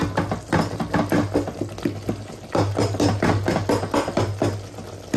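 Wooden spoon mashing and stirring thick cooked tomatoes in a metal pot, with irregular knocks and scrapes of the spoon against the pot, several a second.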